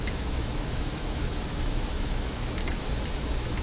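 Three pairs of short, sharp clicks from a computer mouse and keyboard: one pair just after the start, one near three seconds in and one near the end. They sit over faint steady room hum.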